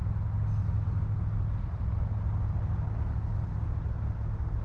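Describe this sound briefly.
Steady low rumble of wind buffeting an action camera's microphone.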